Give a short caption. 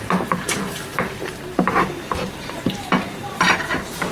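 Close-miked eating sounds: irregular chewing and lip smacks.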